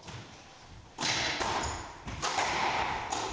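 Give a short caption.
Squash rally.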